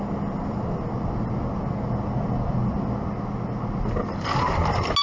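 Steady hum and rumble of a car driving, heard from inside the vehicle through a dashcam microphone. Near the end it swells into a louder rush with a few sharp clicks.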